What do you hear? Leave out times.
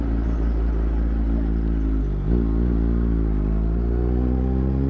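Kawasaki Z800's inline-four engine running on the move.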